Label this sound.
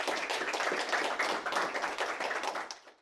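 audience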